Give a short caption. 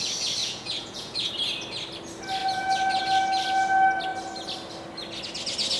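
Baya weavers chattering in quick, high chirps.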